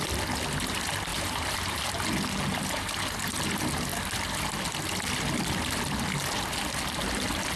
Ruppichteroth, in front of DIY store
at the entrance of the DIY store: different small artifical fountains, water stones etc.
recorded july 1st, 2008.
project: "hasenbrot - a private sound diary"
Germany